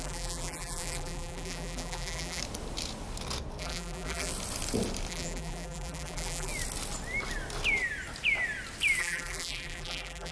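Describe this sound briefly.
Bird chirps: two runs of five or six short, quickly falling whistles.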